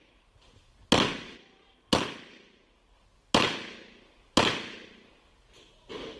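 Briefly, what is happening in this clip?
Pistol shots fired through a practical-shooting course, about eighteen in all.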